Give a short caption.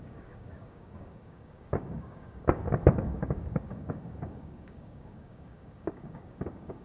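Aerial firework shells bursting in sharp bangs with rumbling tails.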